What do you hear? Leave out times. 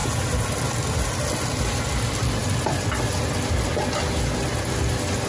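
Garlic and onion sizzling in hot oil in a metal pot, stirred with a wooden spatula that scrapes and now and then taps the pot with short sharp clicks.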